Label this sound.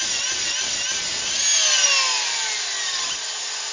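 power equipment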